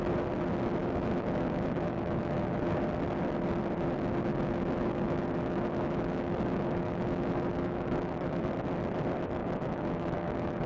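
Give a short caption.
On-board sound of a Yamaha Fazer 25's single-cylinder engine and wind noise at highway speed, steady.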